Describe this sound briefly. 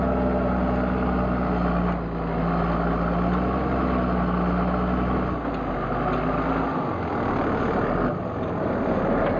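Farm tractor's diesel engine running under heavy draught, pulling a deep subsoiler shank through the ground about 1.25 m down.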